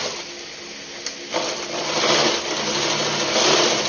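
Janome N3000 sewing machine starting to stitch about one and a half seconds in, then running steadily, sewing through folded layers of thick fabric.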